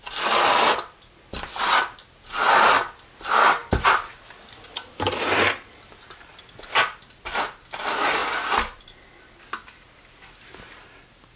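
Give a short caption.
Steel notched trowel scraping thinset mortar across the back wall of a shower niche, combing ridged lines into it for a glass mosaic tile.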